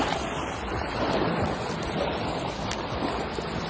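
Steady rushing noise of wind buffeting the microphone over moving water.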